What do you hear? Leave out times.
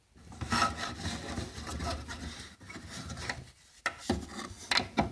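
Plastic lens cover being slid and pressed onto an LED under-cabinet light fixture: uneven rubbing and scraping of plastic.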